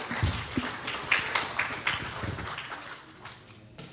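Congregation applauding: a patter of many hands clapping that thins out and dies away toward the end, with a couple of low thumps mixed in.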